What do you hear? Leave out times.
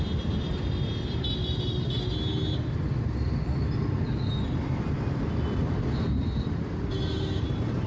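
Busy street traffic of motorcycles, scooters and auto-rickshaws running past, a steady engine and road rumble with several short vehicle horn toots.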